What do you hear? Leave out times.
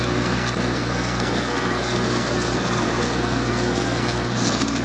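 Battery-powered walk-behind lawn mower running steadily as it is pushed through dry grass and weeds: a motor hum with the rush and crunch of cut grass.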